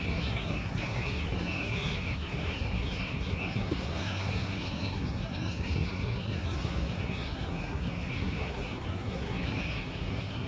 Unnamed Road, Gdańsk, Poland - Mewia Łacha 3
Mewia Łacha 3
August 2017